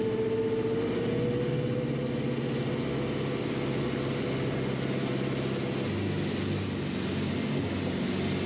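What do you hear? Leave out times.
A motor boat's engine running under way.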